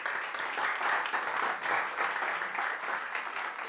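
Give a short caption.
Audience applauding.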